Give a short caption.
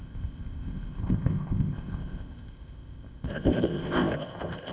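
Water rushing and splashing against the hull of a Hobie sailing kayak under way, with a low rumble of wind on the microphone.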